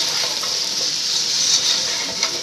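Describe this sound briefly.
Cut okra sizzling as it fries in hot oil with a pounded garlic-and-spice masala, stirred with a spatula that taps and scrapes the pan now and then. The masala is roasting in with the half-fried okra.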